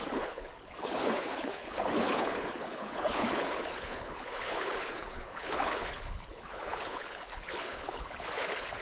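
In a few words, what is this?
lapping water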